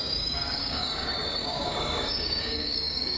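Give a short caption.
London Underground S Stock train moving slowly through the platform, its wheels squealing in several high tones that waver and shift over a steady low rumble.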